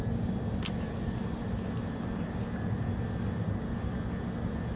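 Steady low wind rumble on an action camera's microphone, with one sharp click a little under a second in.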